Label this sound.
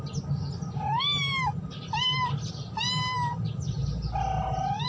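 kitten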